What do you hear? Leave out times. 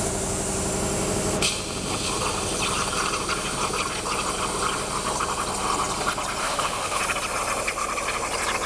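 CNC plasma cutting torch cutting steel plate.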